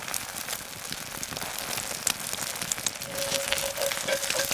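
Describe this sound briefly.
Eggs frying in fat in a cast-iron skillet, a steady crackling sizzle full of small pops.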